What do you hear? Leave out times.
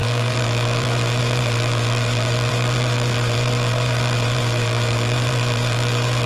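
Metal lathe running steadily with a strong motor hum while it turns down a steel workpiece.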